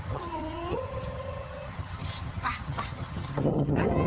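A puppy whines once: one long note that dips, rises and then holds steady for almost a second, over a low rumble.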